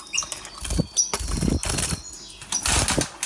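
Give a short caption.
Caged finches fluttering their wings, in several short bursts.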